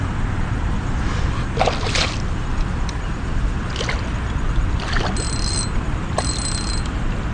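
Hooked redfish (red drum) thrashing at the water's surface beside a kayak, with water sloshing and a few sharp splashes, over a steady low rumble of wind on the microphone.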